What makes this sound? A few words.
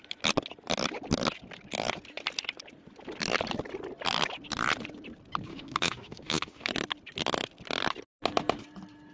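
hammer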